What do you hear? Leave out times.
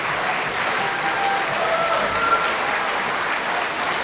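Concert-hall audience applauding steadily.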